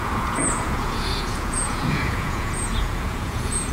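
A bird gives a short, high chirp about once a second over faint, steady background hiss.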